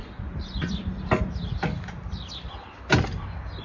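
Metal knocks and clanks as a front bumper crossmember is offered up to a car's front end: a few light knocks, then one louder clank about three seconds in.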